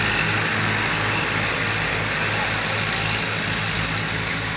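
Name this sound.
tractor engine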